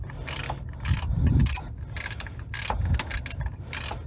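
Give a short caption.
Ratchet wrench clicking in quick irregular runs of strokes as it tightens the 15 mm oil drain plug back into the oil pan.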